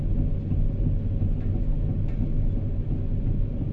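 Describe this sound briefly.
Diesel engine of a tracked XCMG crawler machine running steadily at low speed: a deep, even rumble, with a few faint clicks.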